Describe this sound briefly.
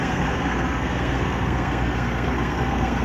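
Freightliner Columbia semi truck's diesel engine idling steadily.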